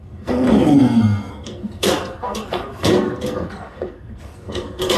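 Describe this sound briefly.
Irregular metallic clunks, clicks and scraping as a V-belt is worked by hand onto the steel pulleys of a John Deere mower deck and the spring-loaded idler arm is pushed for slack.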